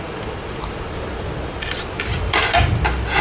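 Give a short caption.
Fingers scraping grated carrot across a plate and packing it into a plastic measuring cup: soft rubbing and rustling, broken by a few sharp clicks and taps.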